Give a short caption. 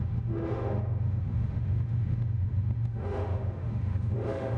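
Freight diesel locomotive air horns blowing long and short blasts over the low rumble of the locomotives' engines.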